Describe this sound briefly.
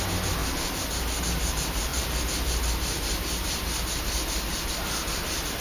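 A drawing tool scratching and rubbing on sketchpad paper in quick, repeated shading strokes. A steady low hum runs underneath.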